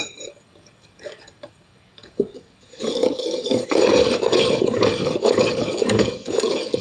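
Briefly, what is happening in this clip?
Homemade wooden pump drill with a wooden flywheel, its bit grinding into a steel planer blade: metallic scraping and clinking in short spells with pauses.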